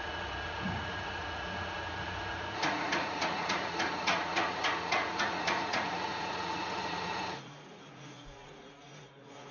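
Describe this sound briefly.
Milling machine running.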